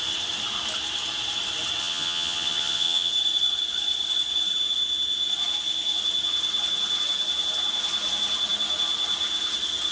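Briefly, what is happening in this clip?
Okuma LB15 CNC lathe drilling with a Kennametal HTS drill under flood coolant.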